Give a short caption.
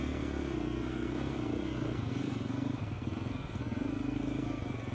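KTM Freeride enduro motorcycle engine running at trail speed on dirt, its pitch rising and falling as the throttle opens and closes.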